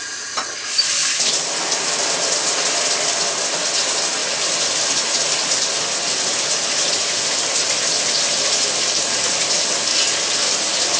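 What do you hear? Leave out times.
Shower running: a steady hiss of water spray in a small tiled bathroom.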